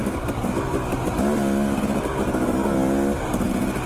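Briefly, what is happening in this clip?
Dirt bike engine running continuously, its pitch rising and falling again and again as the throttle is opened and closed over rough ground, with wind hiss on the helmet microphone.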